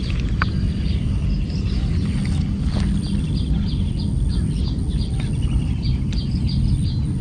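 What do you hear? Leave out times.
Outdoor pond-bank ambience: a steady low rumble with a constant high-pitched insect drone.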